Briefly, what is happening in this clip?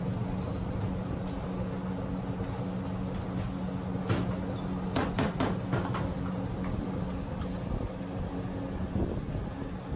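Steady low mechanical hum throughout.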